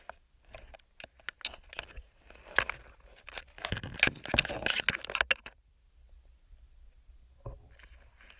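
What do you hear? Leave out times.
Dense, irregular knocks, clicks and scrapes of a GoPro's underwater housing being jostled against rock and shell underwater, handled by a crab.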